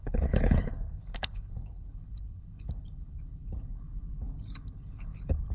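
Small clicks and ticks of a spoon against a mini rice cooker's pot, with soft chewing, as freshly cooked rice is tasted; a low steady hum runs underneath.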